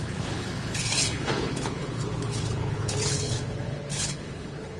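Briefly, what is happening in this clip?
Hand tools scraping dirt and debris off a paved sidewalk.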